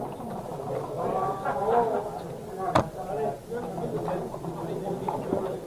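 Background chatter of several voices in a room, with one sharp click about two and a half seconds in.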